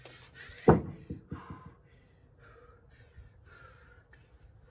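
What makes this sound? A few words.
dumbbells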